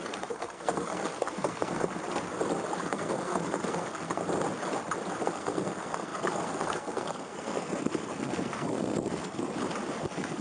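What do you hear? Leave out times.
Water splashing and lapping as a wooden radio-controlled model sailing yacht's hull cuts through small waves, with wind buffeting the microphone throughout.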